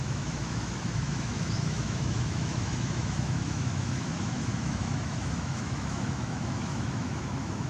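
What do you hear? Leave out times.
Steady low rumbling background noise with no distinct event.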